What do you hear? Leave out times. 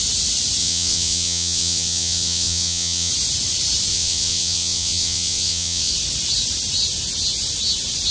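A chorus of cicadas singing, a loud, steady, high-pitched buzzing hiss.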